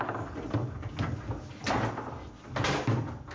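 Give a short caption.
Table football in play: the ball knocked by the rod figures and hitting the table walls, with rods clacking, a run of sharp irregular knocks.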